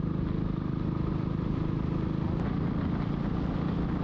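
Royal Enfield Classic 350's single-cylinder engine running steadily while the motorcycle is ridden, with a steady rush of wind and road noise.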